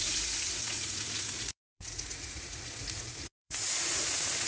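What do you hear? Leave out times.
Chopped onion, green chilli and tomato sizzling in hot olive oil in a pan while being stirred with a spatula, a steady frying hiss broken by several abrupt silent gaps where the clips are cut.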